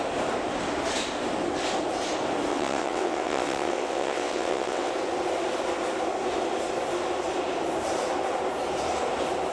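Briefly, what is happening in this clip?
Metrowagonmash-built metro car running at speed without stopping, heard from inside the carriage: a steady loud rumble of wheels and running gear, with a few faint clicks over the rails.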